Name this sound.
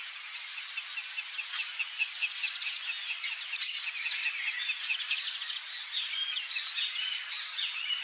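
insects and birds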